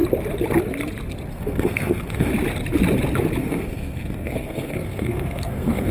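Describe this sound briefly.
Water rushing and gurgling around an underwater action camera's waterproof housing as a small sailboat moves through the water, muffled and swelling and fading.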